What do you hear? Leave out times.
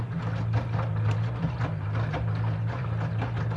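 LG F13D9NC front-loading washing machine.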